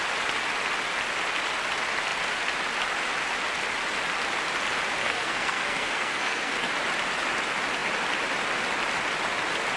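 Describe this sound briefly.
Large concert audience applauding steadily, a dense, even clapping with no breaks.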